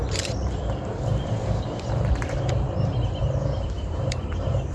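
Aircraft tow tractor's engine running with a steady low rumble as it tows a helicopter, with a few faint clicks and knocks.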